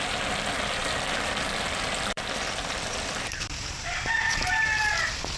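A rooster crowing once, a drawn-out call of about a second and a half starting nearly four seconds in, after a steady hiss.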